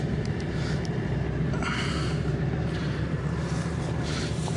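An engine idling steadily, with a man's short straining breaths about two seconds in and again near the end as he works a stuck ground stake loose.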